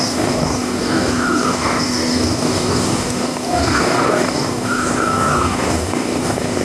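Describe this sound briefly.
Cat purring steadily and faintly while being stroked, with a steady low hum behind it and a few faint falling chirps.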